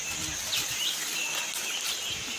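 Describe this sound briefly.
Forest ambience.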